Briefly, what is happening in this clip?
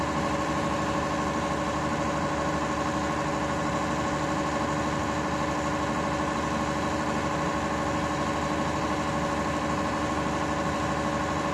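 MAN diesel railcar's engine idling steadily while the train stands, an even hum with a few steady tones and no change in pitch or level.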